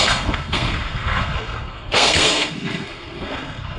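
Gunshots from a Smith & Wesson M&P 15-22, a .22 LR semi-automatic rifle: a sharp crack right at the start, then two more in quick succession a little past two seconds in, each trailing off briefly.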